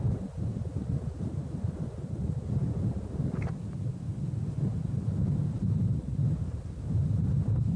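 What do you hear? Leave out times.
Wind buffeting the camcorder microphone: a continuous low rumble that swells and falls.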